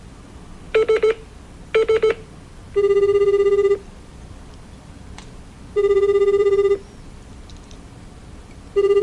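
An outgoing phone call ringing out: two short beeps, then the ringback tone, a steady one-second ring repeating about every three seconds, three times, while the called phone has not yet been answered.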